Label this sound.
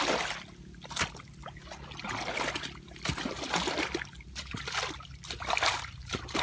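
water splash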